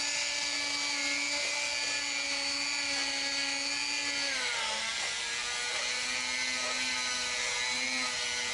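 Harbor Freight Dremel-type rotary tool running with a polishing bit on the painted spokes of a motorcycle wheel. It makes a steady whine whose pitch drops about four and a half seconds in, then holds a little lower.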